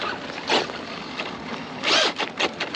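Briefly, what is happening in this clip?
Traxxas Rustler electric RC truck driving on gravel.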